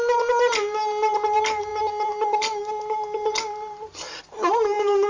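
Human beatboxing: a held, hummed tone with a reedy, instrument-like colour that steps down in pitch, under sharp mouth clicks about once a second. The tone breaks for a short breathy rush about four seconds in, then comes back lower.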